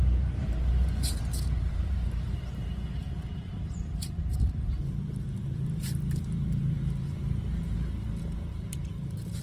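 Handfuls of washed rice dropped into a small clay pot, making soft taps and a few sharp clicks, over a steady low rumble.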